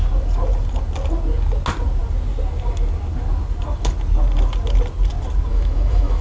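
Handling clicks from a suction-cup tool and phone being worked by hand: one sharp click about two seconds in, a softer one about four seconds in, and a few faint ticks, over a steady low hum.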